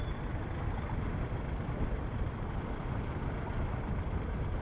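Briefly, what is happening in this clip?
Steady rumble of road traffic heard while riding along a paved street: engine and road noise with passing motorcycles and buses.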